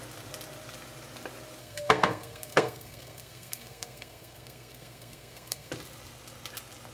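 Beaten egg sizzling in oil in a frying pan as the last of it is poured in and a wooden spatula pushes and rolls the omelette. Two loud sharp knocks come a little after two seconds in, then a few lighter taps near the end.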